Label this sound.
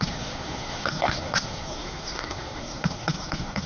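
tapping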